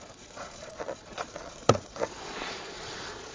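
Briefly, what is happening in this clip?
Handling noise as the Align T-REX 600 helicopter's canopy is fitted.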